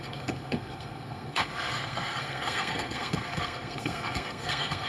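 Rotary cutter blade rolling through a doubled layer of fabric on a cutting mat, a faint steady hiss after a sharp click about one and a half seconds in.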